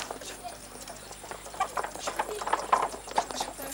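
Horse's hooves clip-clopping as it pulls a cart, irregular knocks that grow louder as it approaches.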